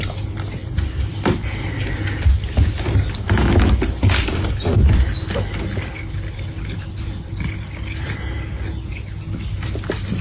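Cat biting and chewing cat grass: a scatter of short clicks and crunches, busiest between about three and a half and five and a half seconds in.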